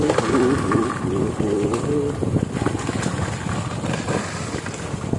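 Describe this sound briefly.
Steady low wind rumble on the microphone.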